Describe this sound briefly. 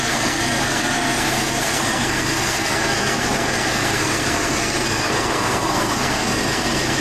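Steady, unchanging mechanical hum with a low drone, like a motor running at idle.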